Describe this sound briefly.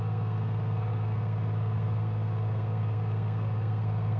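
Engine of an armoured military vehicle, heard from on board while it drives: a loud, steady low drone that does not rise or fall.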